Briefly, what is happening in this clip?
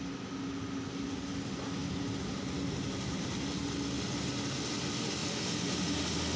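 Caterpillar-engined Alsthom diesel-electric locomotive approaching and passing underneath with a train of empty coaches.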